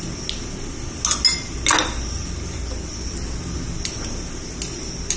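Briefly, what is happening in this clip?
Steel spoon scraping filling onto bread.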